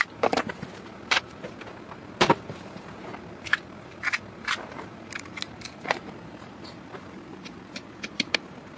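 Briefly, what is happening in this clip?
Hands handling a small plastic game console and its cables and plugs.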